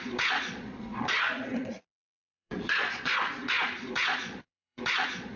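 A small dog barking in sharp, quick yaps about half a second apart. The barks come in three short runs, each broken off by a brief dead silence.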